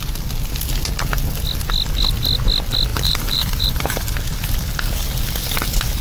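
Firewood crackling in a stainless-steel fire pit, with sharp pops scattered throughout. About a second in, an insect chirps in a quick, even run of about nine high pulses lasting some two seconds.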